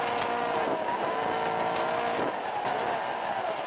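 Toyota Starlet EP71 rally car's 1.3-litre four-cylinder engine heard from inside the cabin, holding a steady high note that drops away about two and a half seconds in. Gravel rattles against the underside throughout.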